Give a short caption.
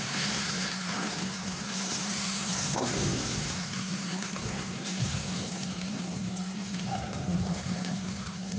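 Vegetable chila batter sizzling in ghee on a hot tawa while a metal ladle spreads it out; the sizzle slowly softens.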